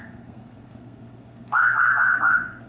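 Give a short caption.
African grey parrot giving a run of short, repeated calls.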